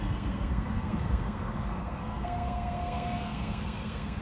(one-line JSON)
{"title": "Spremberg, Germany - Welcow Süd mine - distant work and atmosphere", "date": "2012-08-24 15:56:00", "description": "Watching work on a giant excavating machine. It is a mystery what they are doing.", "latitude": "51.58", "longitude": "14.28", "altitude": "105", "timezone": "Europe/Berlin"}